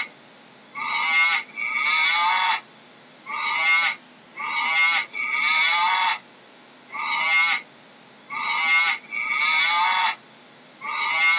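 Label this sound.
animal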